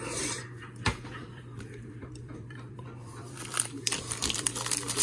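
Soft rubbing of a trading card being slid into a plastic sleeve and toploader, with one light click about half a second in. Near the end, growing crinkling as a foil trading-card pack is torn open.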